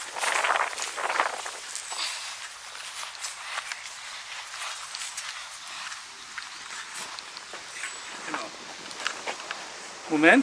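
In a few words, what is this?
footsteps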